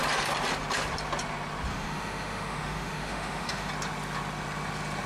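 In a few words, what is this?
tractor engine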